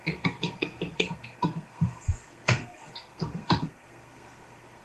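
Computer keyboard typing: a run of faint, irregular key taps that stops about four seconds in.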